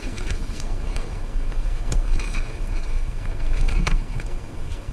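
Light clicks and handling of a 9-volt battery being fitted into its snap connector, with a sharper click about two seconds in and another about four seconds in.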